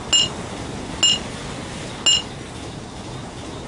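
Hammer striking a striking wrench (slogging spanner) on a bolt head: three sharp, ringing metallic clanks about a second apart.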